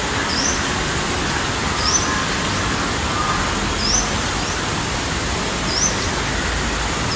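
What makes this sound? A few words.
bird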